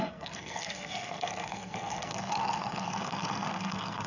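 Water poured from a stainless steel kettle into a stainless steel French press, a steady splashing pour whose pitch rises slowly as the press fills. A sharp metal clink sounds just as the pour begins.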